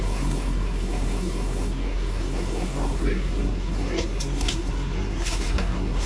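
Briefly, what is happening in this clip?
Micro digger's diesel engine running steadily close by.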